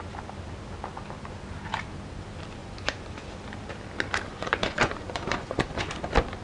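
Folded paper user manual being handled and unfolded: a few light clicks, then a quick run of crisp paper crinkles and snaps from about three and a half to six seconds in.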